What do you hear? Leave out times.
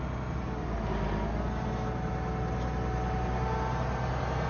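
Case IH 8930 tractor's six-cylinder diesel running as the tractor drives across the lot.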